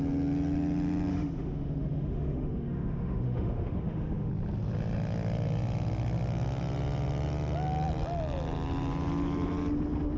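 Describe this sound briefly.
Small dirt-track motorcycle engine heard from onboard, racing laps: the pitch climbs as it pulls down each straight.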